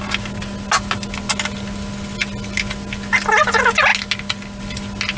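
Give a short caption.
Scattered light clicks and knocks of plastic and metal as a Honda CBR400's plastic airbox lid is jostled and pressed into place over the carbs, over a faint steady hum.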